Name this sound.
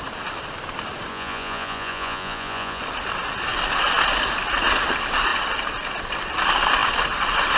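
snow sliding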